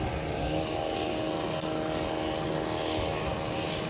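A distant engine running in a steady drone that holds one pitch, with a single small click about two seconds in.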